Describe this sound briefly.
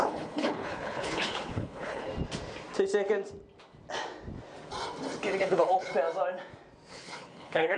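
A socket on a long pipe breaker bar working a tight bolt through the deck overhead: a steady run of metallic clicks, creaks and clanks, the noise of the socket on the bolt.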